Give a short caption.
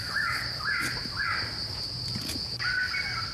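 Kitchen knife chopping a carrot on a wooden log block, a string of sharp light taps, under a steady high-pitched insect drone and birds calling in runs of quick repeated notes.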